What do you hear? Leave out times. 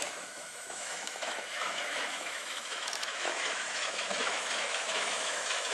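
Small steam tank locomotive running slowly toward the listener with steam hissing, getting steadily louder as it comes closer.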